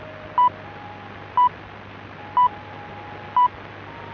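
BBC Greenwich Time Signal pips counting down to the hour: four short, identical high beeps, one each second, received over shortwave with a steady hiss and a faint whistle underneath.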